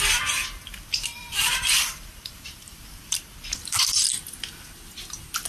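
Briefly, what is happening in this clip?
Knife cutting raw chicken liver and gizzard on a stone slab: scattered wet chops and squishes of the blade through soft meat onto stone.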